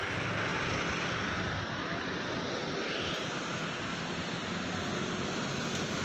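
Steady road traffic noise from cars and motorcycles passing close by.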